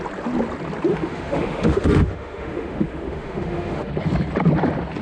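Kayak paddle strokes splashing through fast-flowing water as the kayak is paddled upstream against the current, with a couple of sharp knocks about two seconds in.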